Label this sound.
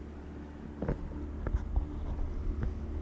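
kayak paddle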